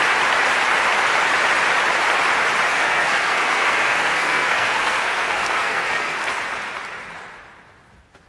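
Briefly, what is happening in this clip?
Large concert-hall audience applauding steadily, a dense even clatter of many hands.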